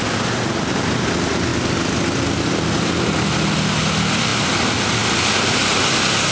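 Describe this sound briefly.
Quad bike (ATV) engines droning at low speed, rising and falling as the machines churn through muddy water, under a constant hiss of splashing water.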